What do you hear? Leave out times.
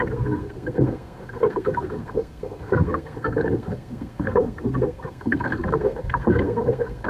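Kayak being paddled: a busy, irregular run of small splashes as the paddle blades dip and water drips and laps at the hull.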